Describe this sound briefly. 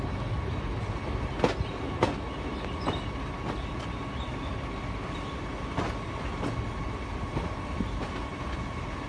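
Heritage diesel-hauled passenger train heard from an open carriage window: a steady rumble of wheels on the track with irregular sharp clicks over the rail joints.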